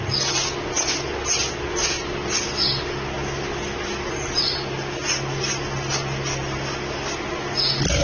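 Kitchen knife slicing through watermelon flesh: short, crisp cutting strokes, about two a second at first and then sparser. A single louder thump comes near the end.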